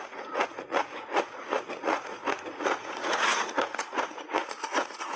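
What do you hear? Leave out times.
Shaved ice coated in milk powder being bitten and chewed close to the mouth: a rapid, dense run of crackling crunches.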